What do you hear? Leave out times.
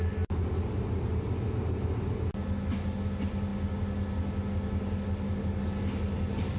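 GEA-class diesel-electric locomotive No. 4532 running with a steady low engine drone as its train moves along the platform.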